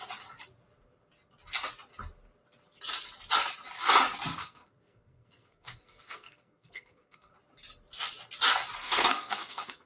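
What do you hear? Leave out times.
Foil wrappers of Topps Chrome baseball card packs crinkling as they are handled and torn open.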